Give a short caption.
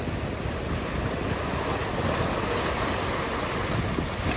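Ocean surf.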